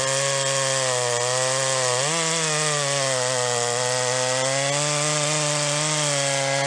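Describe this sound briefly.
Big-bore two-stroke Jonsered chainsaw cutting through a log at full throttle, its engine pitch wavering as the chain bites and the saw bogs and recovers.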